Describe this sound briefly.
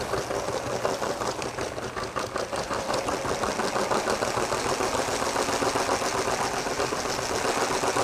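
LEGO train's small electric motor whirring steadily with a fast rattle of its wheels on plastic track, heard close up from on board the train.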